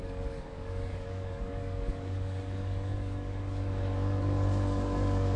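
Motorboat engine running steadily, growing louder about halfway through.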